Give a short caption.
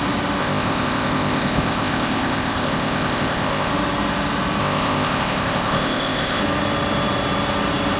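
Cat wheeled excavator's diesel engine running steadily as the hydraulic arm and grab attachment are worked.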